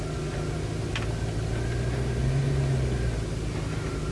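A 2007 Chevy Silverado pickup's engine running as the truck backs up, heard from inside the cab: a steady low rumble that swells briefly about two and a half seconds in. A single sharp click just after one second.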